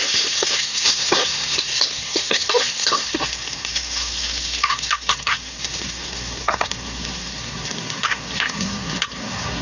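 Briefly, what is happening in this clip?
Garlic, chillies and kaffir lime leaves sizzling in hot oil in a steel wok, with a metal spatula scraping and clinking against the wok again and again as they are stir-fried.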